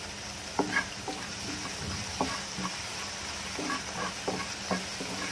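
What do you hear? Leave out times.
Shrimp and onions frying in butter in a kadai whose nonstick coating is worn off, sizzling steadily while a wooden spatula stirs them, with frequent scrapes and taps of the spatula against the pan.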